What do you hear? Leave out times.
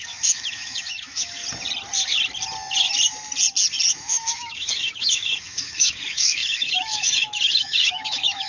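A flock of budgerigars chirping and chattering nonstop, many rapid high chirps overlapping.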